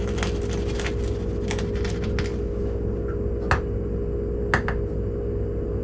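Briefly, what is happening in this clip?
Scattered clinks and knocks of a measuring cup against a glass canning jar as brown sugar is added a quarter cup at a time, over a steady low hum.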